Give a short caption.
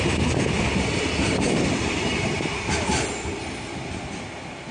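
Freight train container wagons rolling past close by, their wheels clattering over the rail joints with a steady high wheel squeal.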